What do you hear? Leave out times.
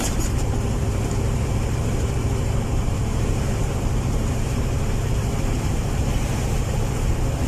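Car driving steadily along a highway, heard from inside the cabin: a steady low engine hum mixed with road and tyre noise.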